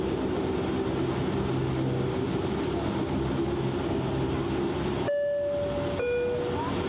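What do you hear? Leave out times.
Cabin sound of a DHC-8 Q400's Pratt & Whitney PW150A turboprop engines and propellers running with a steady drone.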